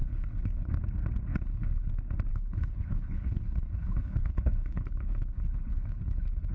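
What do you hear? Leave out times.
Polaris 900 side-by-side driving on a rough dirt track: a steady low rumble of engine and drivetrain with wind on the microphone, picked up by a camera on the hood. Frequent small rattles and knocks come from the bumpy ground.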